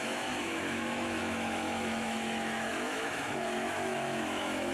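Lifted mud-bogging truck's engine running hard at high revs as it plows through a mud pit, the pitch dipping and climbing again about three seconds in, over a steady hiss of spraying mud.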